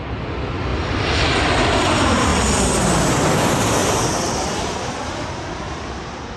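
Twin-engine jet airliner passing low overhead on final approach to land, gear down. Its engine noise swells to a peak about two to three seconds in, with a whine that falls in pitch as it goes past, then fades.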